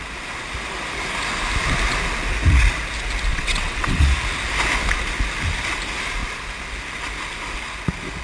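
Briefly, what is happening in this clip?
Rushing whitewater of a river rapid around an inflatable raft.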